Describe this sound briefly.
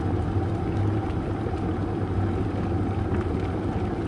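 Plastic electric kettle with water at a steady boil.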